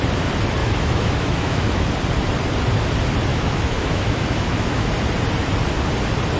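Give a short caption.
Water rushing through the dam: a steady, even noise, heaviest at the low end.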